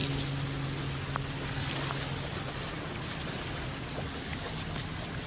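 Wind and small waves washing on the shore, a steady rush of noise. A low steady hum runs underneath and fades out about two and a half seconds in.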